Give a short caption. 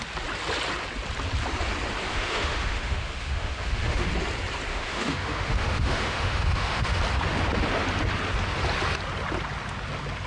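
Small waves lapping on a sandy riverbank, a steady wash of water, with wind rumbling on the microphone.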